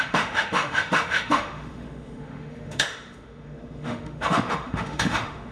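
Coping saw cutting a relief notch into the edge of a wooden shelf: quick back-and-forth strokes, about five a second, then a pause with a single sharp click about two and a half seconds in, and a second, less regular run of strokes.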